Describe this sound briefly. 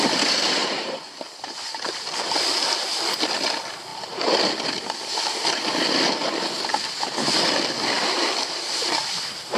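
Wind rushing over the microphone of a camera moving fast down a ski slope, mixed with the hiss and scrape of edges on packed snow, surging and dropping with each turn.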